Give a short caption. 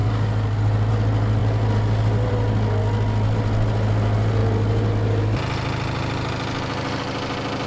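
Thomas 173HL skid steer engine running steadily.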